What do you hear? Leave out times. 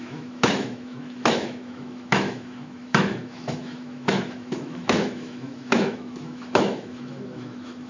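Gloved punches landing on leather focus mitts.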